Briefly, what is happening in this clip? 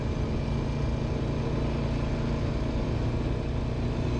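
ATV engine running steadily at low speed, a continuous drone with small shifts in pitch.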